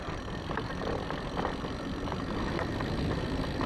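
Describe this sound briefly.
Mountain bike rolling down a grassy track: the low rumble of tyres and wind on the handlebar-mounted camera builds as the bike picks up speed. Scattered sharp clicks and rattles come from the bike jolting over bumps.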